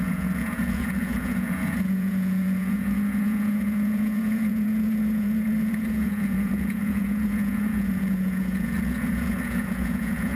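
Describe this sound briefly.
Hobby stock dirt-track race car's engine at racing speed, heard loud from inside the cockpit. Its pitch holds high on the straights and drops as the driver lifts for the turns.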